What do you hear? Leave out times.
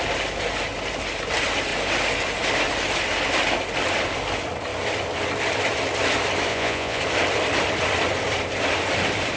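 Steady noise inside a car driving on a highway, with a low engine drone under an even rushing of road and air.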